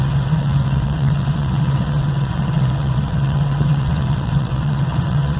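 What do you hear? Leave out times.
Steady low hum of running aquarium equipment, even and unbroken, with a faint higher whine.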